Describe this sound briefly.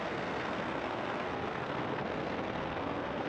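Heavy wind rush over the fairing of a racing motorcycle at speed, with its engine note underneath, drifting slowly up and down through the corners.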